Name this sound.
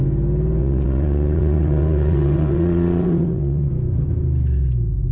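truck engine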